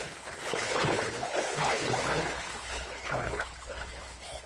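Someone wading through a shallow river, with water sloshing and swirling around the legs. Faint voices are heard in the background.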